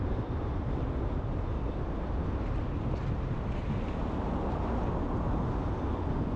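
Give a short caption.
Car driving: a steady rumble of road, tyre and engine noise, with a faint, steady high-pitched whine over it.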